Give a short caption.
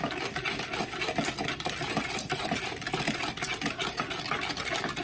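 Metal spoon stirring a melted-butter sauce in a glass measuring cup, clinking and scraping against the glass in a quick, continuous rattle.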